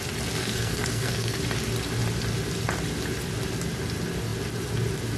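Chopped onions, dried red chillies and curry leaves sizzling in hot oil and ghee in a nonstick kadai. It is a steady frying hiss with scattered faint crackles and one sharper click about two and a half seconds in.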